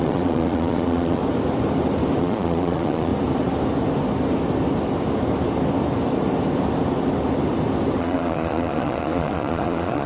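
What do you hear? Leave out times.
Steady drone of a KC-135 Stratotanker in flight, engine and airflow noise heard from inside the aircraft.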